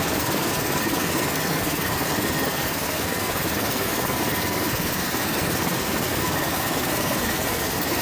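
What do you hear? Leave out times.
Helicopter in flight heard from on board: a steady, unchanging din with a constant whine over it.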